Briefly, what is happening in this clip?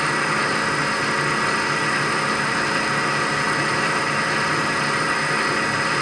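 Milling machine running while a 1/8-inch end mill cuts a clearance slot into a brass part: a steady hiss with a constant high whine that does not change throughout.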